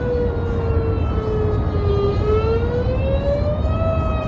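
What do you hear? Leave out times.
Mini Whelen warning siren sounding a slow wail.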